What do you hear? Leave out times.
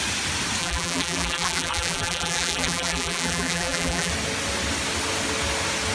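Steady rushing of a waterfall: an even, unbroken wash of water noise.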